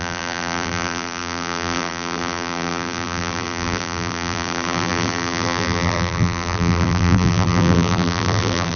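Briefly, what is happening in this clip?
Radio-controlled scale model helicopter flying: rotor noise with a high, steady whine from its drive.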